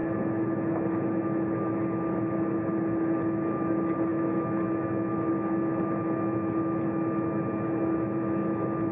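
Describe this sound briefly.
Steady cabin noise of an Airbus A320 taxiing, engines at idle: an even rumble with a constant low hum and a few fainter steady higher tones.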